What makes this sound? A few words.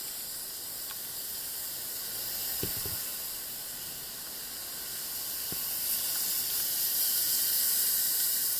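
wet road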